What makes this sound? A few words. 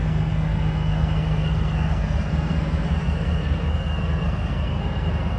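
truck engine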